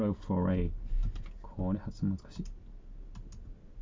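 A short stretch of speech, then a scatter of light computer mouse and keyboard clicks.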